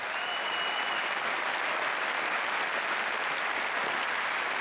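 A large theatre audience applauding, many hands clapping together in a dense, steady patter.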